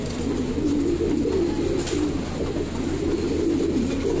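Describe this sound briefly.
A loft full of caged domestic pigeons cooing continuously, many low calls overlapping into a steady murmur, with scattered faint clicks.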